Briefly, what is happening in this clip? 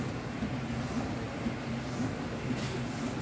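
Automatic lead-edge-feeder die-cutting machine running a 5-ply corrugated board job at production speed (about 3900 sheets an hour): a steady mechanical rumble and clatter with a low hum and occasional sharp clicks.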